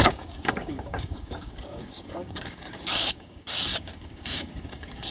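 A short knock just after the start, then an airless paint spray gun spraying roof coating in four short hisses, each about a third of a second long, spaced roughly half a second to a second apart in the second half.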